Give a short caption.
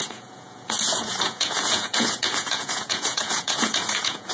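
Paper rustling and crinkling as a cat paws and nips at a sheet on a desk: quick irregular crackles and small taps.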